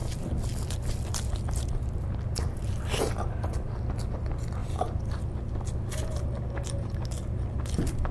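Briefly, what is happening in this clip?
Close-miked chewing and mouth sounds of someone eating curry-soaked rice by hand, with wet squishing as the hand kneads rice and gravy and scattered sharp clicks throughout. A steady low hum runs underneath.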